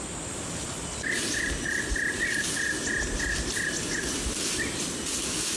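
A chirping call of about ten short, evenly spaced notes at one pitch, starting just over a second in and lasting about three seconds, over a faint steady high insect drone. Brushing and rustling of undergrowth as a person walks through ferns.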